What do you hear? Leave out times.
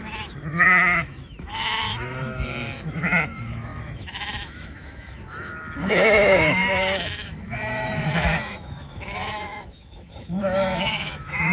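A flock of sheep bleating: quavering calls one after another, some overlapping, high and low voices mixed.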